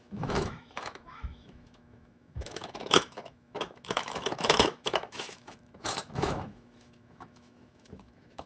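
Red plastic tub of gochujang (Korean hot pepper paste) being handled and opened: several short clusters of plastic crinkling, rustling and clicking, quiet near the end.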